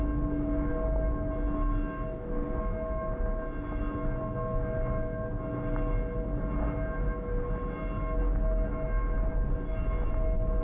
Franciscans chruch, Przemyśl, Poland - (74 BI) Bells on Christmas eve
Binaural recording of bells in the evening of first Christmas day.
Recorded with Soundman OKM on Sony PCM D100.